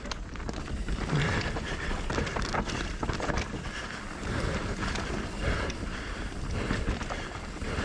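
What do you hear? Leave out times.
Mountain bike rattling over a rough dirt trail at speed, with steady wind buffeting the microphone and many small clatters from the frame and tyres.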